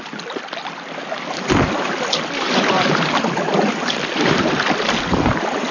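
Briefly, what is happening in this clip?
Rushing whitewater of a rapid around an inflatable packraft, with sharp splashes and knocks.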